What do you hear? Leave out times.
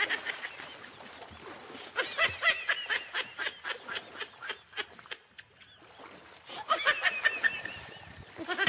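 High-pitched laughter in three runs of quick, repeated cackling notes.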